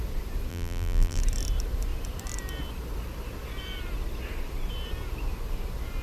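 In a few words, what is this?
bird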